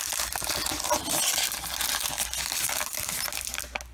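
Foil wrapper of a baseball card pack crinkling and tearing as it is pulled open: a dense run of crackles and small snaps that stops abruptly near the end.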